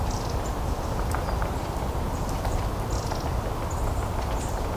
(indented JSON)
{
  "title": "Strzeszynskie Lake, Poznan outskirts - forest ambience",
  "date": "2012-12-16 13:20:00",
  "latitude": "52.46",
  "longitude": "16.82",
  "altitude": "85",
  "timezone": "Europe/Warsaw"
}